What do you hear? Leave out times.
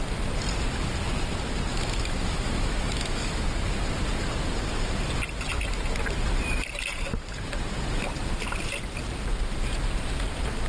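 Steady rush of river water close to the microphone, with a few sharp splashes as a hooked barbel thrashes at the surface.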